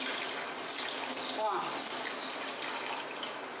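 Kitchen tap running, its stream splashing over a bunch of fresh coriander being rinsed by hand in a stainless steel sink.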